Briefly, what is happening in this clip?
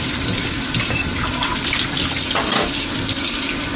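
Water running from a toy kitchen playset's faucet over a steady low hum.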